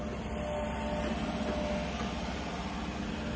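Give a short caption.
JCB 90Z-2 midi excavator working: its diesel engine runs steadily, with hydraulic whine and a few clanks as the boom moves and the machine tracks and slews.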